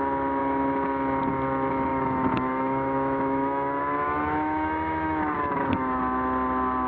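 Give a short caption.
Merlin PSA light-sport aircraft's piston engine and propeller running at low taxi power.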